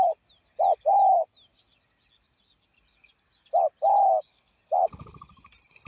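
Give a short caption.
Spotted dove cooing: runs of short two-part coos repeated in groups, with faint chirping of small birds behind.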